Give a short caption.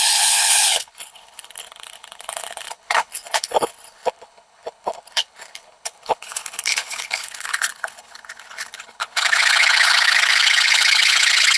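Bosch cordless drill spinning a wooden mug while sandpaper is held against it.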